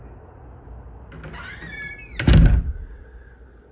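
A door squeaking briefly as it swings, then shutting with a loud thud about two and a half seconds in.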